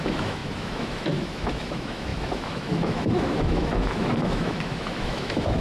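Room noise of scattered soft knocks and rustling over a low rumble, with one sharper knock a little past the middle. The recording cuts off abruptly just before the end.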